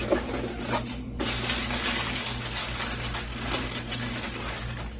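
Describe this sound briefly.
Cardboard packaging and a plastic bag rustling and crinkling as a pair of kids' headphones is unboxed.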